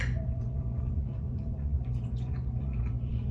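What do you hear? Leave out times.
Close-miked chewing of a mouthful of shrimp cheeseburger: soft wet mouth clicks and squishes.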